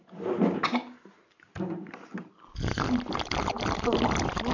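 A person coughing and spluttering after gulping jaljeera, a spiced cumin drink. In the second half a sleeve rubs against the microphone and the noise gets loud and dense.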